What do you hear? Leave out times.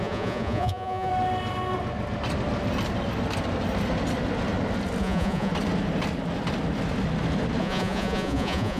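Henschel M6 diesel locomotive pulling away under load with an express train, its engine running hard.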